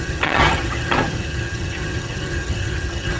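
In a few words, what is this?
plastic bag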